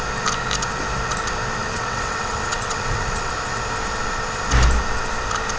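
Scattered light clicks from a computer mouse and keyboard in use, over a faint steady electrical hum. A single low thump sounds a little before the end.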